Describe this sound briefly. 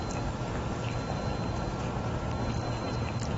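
Kitten eating wet cat food: small, irregular wet clicks and smacks of chewing, over a steady low hum.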